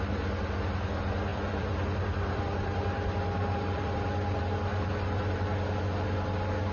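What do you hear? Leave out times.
Hoover H-Wash 500 washing machine running its colour cycle: a steady low hum from the drum, with a faint motor whine that rises slowly in pitch as the machine gets a little louder.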